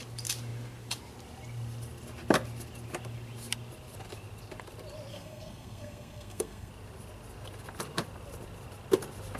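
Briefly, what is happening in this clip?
Scattered light clicks and knocks from hands handling parts of an outboard motor, over a low steady hum.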